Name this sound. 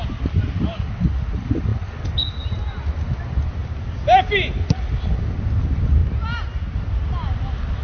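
shouting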